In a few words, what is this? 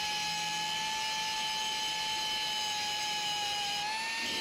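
angle grinder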